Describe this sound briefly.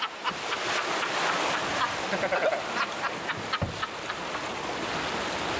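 Rushing, churning water of a river rapids ride around the raft.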